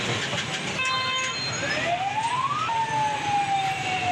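A siren-like tone over the noise of a busy night street: a short steady blast about a second in, then a pitch that rises and a long tone that falls slowly.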